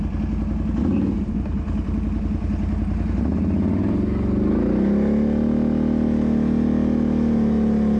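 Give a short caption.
ATV engine revving hard under throttle.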